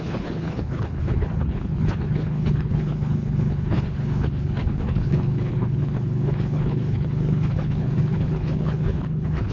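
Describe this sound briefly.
Trike engine running steadily at cruising speed, heard from the pillion seat over the rush of wind on the microphone.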